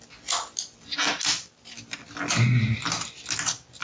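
Scattered light clicks and short rustles of hands handling the parts of an opened laptop.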